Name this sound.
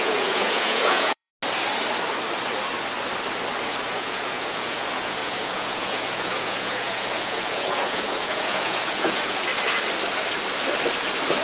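waterfall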